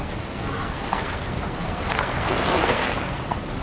池西碼頭, Xiyu Township - Small fishing port pier
Small fishing port pier, Sound of the waves
Zoom H6+Rode NT4
Penghu County, Xiyu Township, 22 October